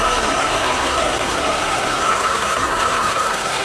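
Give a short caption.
2011 Chevrolet Tornado's four-cylinder petrol engine idling steadily, heard from the open engine bay.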